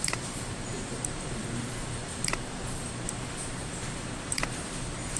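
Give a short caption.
Computer mouse button clicking.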